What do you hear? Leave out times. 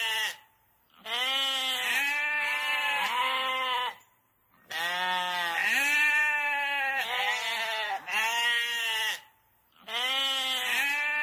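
Sheep bleating.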